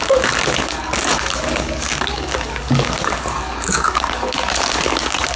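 Bag of Hot Cheetos crinkling as it is handled, a dense run of small crackles.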